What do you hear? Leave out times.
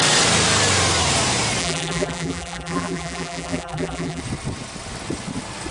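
Subaru Impreza WRX STi's turbocharged flat-four boxer engine.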